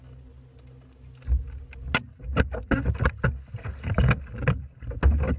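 Splashing and knocking at the side of a boat as a man falls overboard and grabs the gunwale: a heavy splash about a second in, then a string of sharp splashes and knocks.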